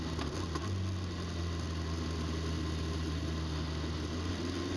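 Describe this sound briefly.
Motorcycle engine running at cruising speed, heard from on board the bike.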